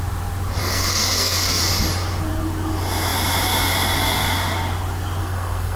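A woman's faint, slow, deep belly breaths: two long breath sounds, the first about a second in and the second about three seconds in, over a low steady hum.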